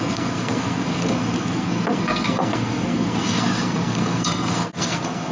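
Clambering noises of a person climbing up through a monster truck's chassis and roll cage: a few sharp clinks and knocks against the metal tubing, the two loudest a little after one and a half seconds in and about half a second apart, over a steady low hum.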